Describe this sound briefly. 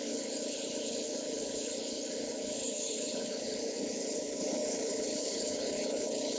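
Compressed-air paint spray gun hissing steadily as it sprays a final coat of wood finish, the hiss swelling and easing, over a steady mechanical hum.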